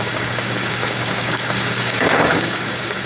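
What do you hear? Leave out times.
Breaded steak frying in hot oil in a skillet, a steady sizzle.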